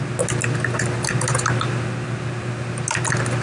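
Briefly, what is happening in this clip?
Computer keyboard being typed on in several quick runs of keystrokes with short pauses between them, over a faint steady low hum.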